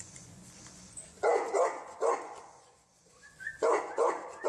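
Neapolitan Mastiff barking in two groups of three barks, the first about one and a half seconds in and the second near the end.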